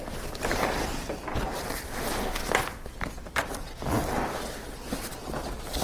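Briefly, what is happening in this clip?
A packed nylon travel backpack being handled and zipped shut: the fabric rustles and scrapes in uneven swells, with zipper pulls and small knocks as the contents are pressed down.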